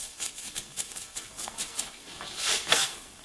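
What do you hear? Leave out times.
Paintbrush scrubbing paint onto a stretched canvas: a series of irregular, dry rubbing strokes.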